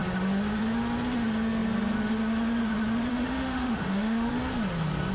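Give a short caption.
Hyundai i20 N Rally1 Hybrid's turbocharged four-cylinder engine, heard onboard.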